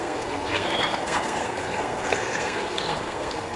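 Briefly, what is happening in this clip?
Outdoor ambience.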